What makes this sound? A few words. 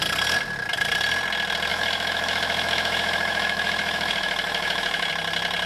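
utility vehicle engine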